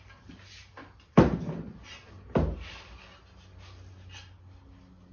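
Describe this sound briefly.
Metal frame of a laser engraver knocked down onto a worktable while being handled.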